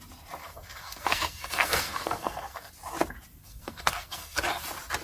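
Paper and hardback books being handled: pages turning and rustling, with a series of soft, irregular brushes and light taps.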